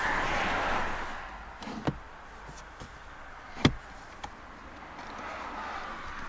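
Rustling handling noise, then two sharp plastic clicks under two seconds apart, the second the louder, from the centre-console armrest of a Renault Megane E-Tech as a hand slides it back.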